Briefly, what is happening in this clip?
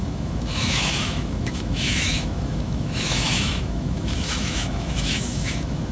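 Pen drawing straight lines on paper along a steel ruler.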